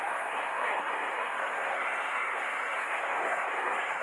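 Sea surf washing and foaming over the rocks below: a steady hiss with no breaks.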